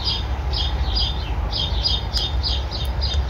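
A small bird chirping in a quick, even series of short high notes, several a second, over a faint low rumble.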